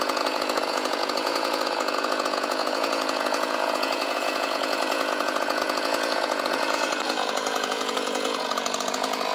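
Small two-stroke chainsaw engine running steadily. About seven seconds in there is a click, and its pitch drops slightly.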